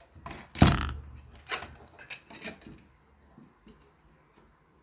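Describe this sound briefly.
Irregular metallic clicks, taps and clatter as the small metal parts of a dismantled mini USB desk fan are handled, with no steady pattern.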